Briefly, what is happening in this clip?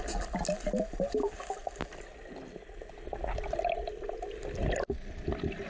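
Water heard underwater: muffled gurgling and rushing that swells and fades, broken by many irregular knocks and clicks.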